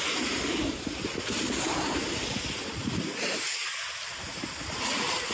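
Wind rushing over a phone microphone while sliding down a snow slope at speed, mixed with the scraping hiss of a snowboard's edge on packed snow.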